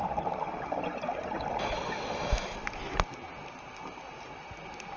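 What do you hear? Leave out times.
Scuba diver's exhaled bubbles from the regulator, heard underwater.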